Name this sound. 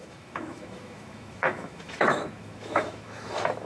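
paving stones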